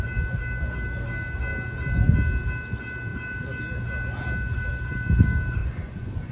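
Railroad grade-crossing warning bells ringing steadily, cutting out about six seconds in, over a low rumble that swells twice.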